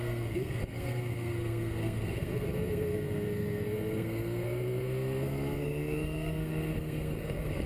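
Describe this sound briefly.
Motorcycle engine running on the road, its pitch rising and falling with the throttle and gear changes through the bends, over steady wind rumble.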